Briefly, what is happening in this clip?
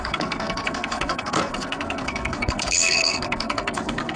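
Antique mantel clock ticking fast and evenly.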